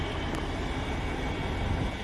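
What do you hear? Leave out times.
Heavy diesel tow truck's engine running with a steady low rumble and a faint steady whine.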